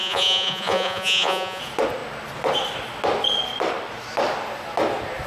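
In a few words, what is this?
mallet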